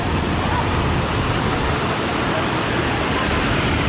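Steady rushing of a fountain's water spilling from a row of spouts into its pool, with city traffic in the background.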